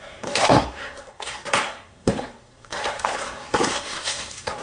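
Packaging being handled and things set down on a stone countertop: a sharp knock a little under half a second in and two lighter ones after it, then steady rustling and crinkling of cardboard and wrapping while a hand rummages in a box.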